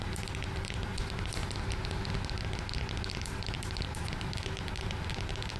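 Fingernails tapping and scratching on a round plastic makeup compact held close to the microphone: many quick, irregular light clicks.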